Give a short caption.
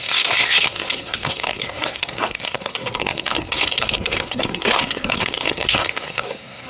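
Doberman barking close to the microphone.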